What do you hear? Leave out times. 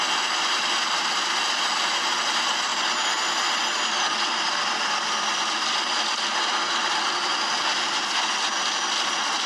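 Optare Solo bus engine running under way, heard from the rear of the passenger saloon: a steady loud mechanical din with rattling and high whines that rise and fall in pitch. The engine is unusually noisy, which the uploader takes for a fault.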